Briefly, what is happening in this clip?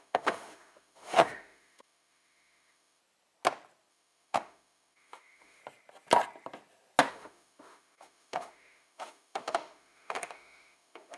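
Hard plastic toy figures of a triceratops and a Smilodon knocking against each other and clacking on a hard tabletop board.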